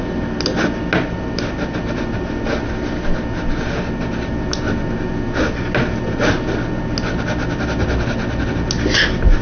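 Computer mouse clicking now and then, a handful of short, sharp clicks spread out, over a low steady room hum. A slightly louder, short rustling burst comes a little under three and a half seconds in.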